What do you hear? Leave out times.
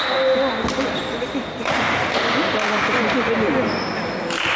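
A basketball bouncing on a wooden court, sharp knocks at irregular intervals, with voices of players and spectators in the sports hall around it.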